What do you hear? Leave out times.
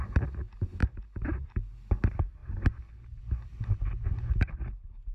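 Yamaha WaveRunner jet ski running fast over choppy sea: a steady low rumble with many sharp, irregular knocks and splashes as the hull hops and slaps over the waves.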